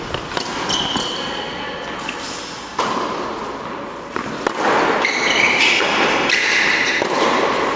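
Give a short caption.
Tennis rally on an indoor hard court: racket strikes and ball bounces echoing in a large hall, with short squeaks of tennis shoes on the court.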